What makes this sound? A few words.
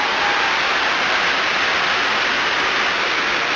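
hiss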